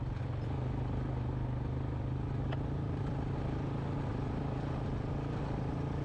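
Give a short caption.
2001 Honda Recon 250 ATV's single-cylinder four-stroke engine running steadily while riding a rough, rocky dirt trail.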